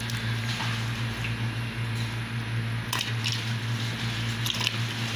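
Pieces of beef trotter dropped by hand into a metal pot of hot water, with a few short splashes and knocks, over a steady hiss and low hum.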